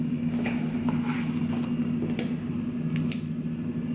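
Paper pages of a book being leafed through quickly: soft rustles and a few sharp flicks, the loudest just past three seconds in, over a steady low hum.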